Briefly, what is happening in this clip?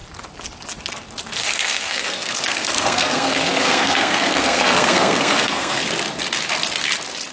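Garden hose spraying water onto a flower bed.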